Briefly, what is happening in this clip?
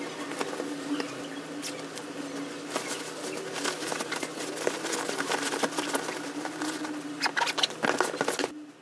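Soft fabric rustling and light taps as bedding and a stuffed body pillow are handled and shifted on a bed.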